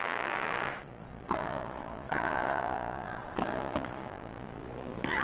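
Crowd applause that dies away after about a second, then a rally of tennis rackets striking the ball: four sharp hits about a second apart. Near the end the crowd noise swells again.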